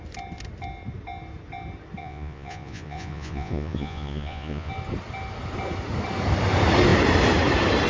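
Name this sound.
train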